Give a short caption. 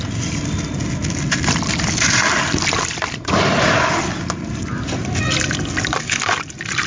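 A gritty sand-and-cement chunk crunching and crumbling in the hands, its grit and crumbs trickling and splashing into a bucket of water. The crumbling comes in bursts with short pauses between them.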